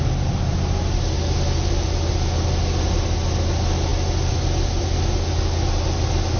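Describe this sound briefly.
New Holland TR70 combine with a gasoline Ford V8, running steadily at working speed. Its unloading auger is running while it empties the grain tank.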